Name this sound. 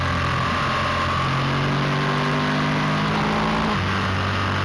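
motorcycle engine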